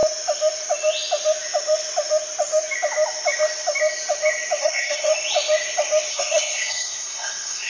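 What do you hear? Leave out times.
Outdoor ambience of insects with a steady high buzz and scattered bird chirps.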